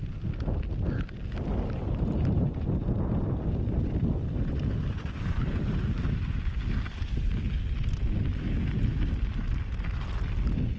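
Wind buffeting the microphone of a mountain bike rider's camera during a downhill run, a dense steady rumble with tyre noise and frequent knocks and rattles from the bike over rough ground.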